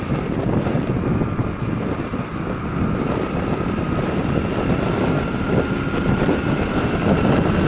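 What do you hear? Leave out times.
Motorcycle riding at road speed, heard from the rider's seat: wind buffets the microphone over the engine, with a faint steady whine that rises slowly in pitch as the bike gains speed.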